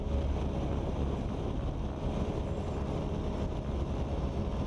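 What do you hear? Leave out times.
Motorcycle running steadily at road speed, heard from a camera mounted low beside the front wheel, with a heavy, steady low rumble of wind and road noise under the engine.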